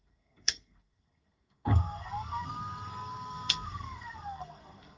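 Volvo electric power steering pump switched on: a click, then about two seconds in the electric motor starts with a sudden hum and a whine that rises, holds steady, and falls away as the pump winds down near the end. This is the pump's first run on its new wiring and controller, and it runs.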